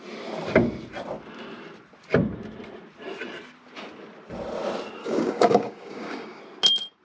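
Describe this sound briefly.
Hand tools clanking, scraping and rubbing against a truck's front disc brake caliper and its mounting hardware as the caliper is fitted back on, in irregular knocks with a few sharper clanks.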